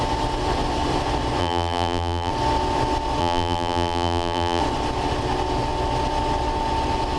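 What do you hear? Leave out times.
Combine harvester running steadily while harvesting corn: an even engine and machinery drone with a held high whine over a low rumble.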